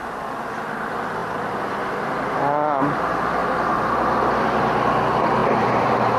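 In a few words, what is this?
vehicle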